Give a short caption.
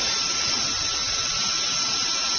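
Cordless drill running at low speed, spinning emery cloth on a slotted rod inside a Husqvarna 55 chainsaw cylinder bore: a steady whirring hiss of abrasive scrubbing off aluminum transfer.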